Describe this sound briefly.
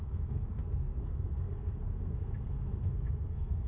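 Steady low rumble of tyre and road noise inside the cabin of a 2018 Tesla Model 3 cruising at speed.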